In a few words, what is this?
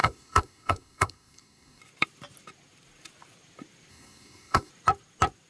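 chopping knife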